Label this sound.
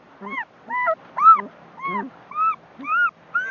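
puppy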